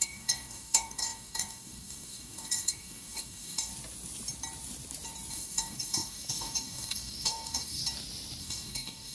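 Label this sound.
sheep bell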